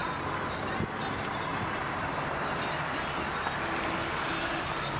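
6.7L Cummins turbo diesel engine of a 2016 Ram 3500 idling steadily.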